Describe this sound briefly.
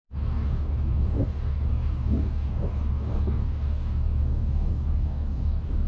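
Steady low rumble of a Tirrenia car ferry's engines under way, heard on deck with some wind on the microphone.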